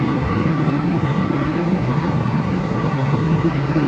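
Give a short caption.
Heavy diesel engine running steadily as a John Deere four-wheel-drive tractor works a chopped-corn silage pile.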